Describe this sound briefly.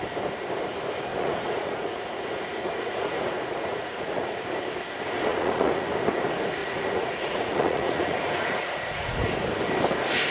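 Turbofan engines of an Ilyushin Il-76 freighter running as it taxis.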